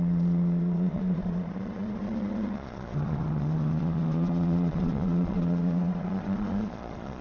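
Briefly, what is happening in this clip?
Nissan R32 Skyline GT-R's twin-turbo RB26DETT inline-six, heard from inside the cabin on a test drive. It pulls through the gears several times, the engine note rising in pitch under throttle and dropping at each shift.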